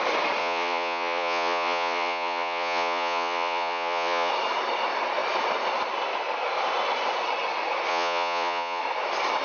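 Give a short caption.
A container freight train rolling past close by, its wagon wheels going clickety-clack over the rail joints in a regular repeating beat over a steady rolling rumble and hiss.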